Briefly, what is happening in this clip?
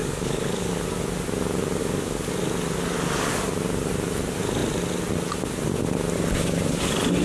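Domestic cat purring steadily, a continuous low purr.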